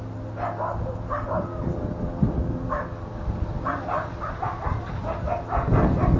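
Dogs barking in short, repeated bursts, with a low rumble that swells about six seconds in.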